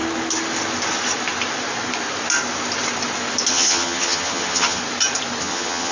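Battered spinach-leaf fritter deep-frying in hot oil in a kadhai: a steady sizzle with a few sharp clicks scattered through it.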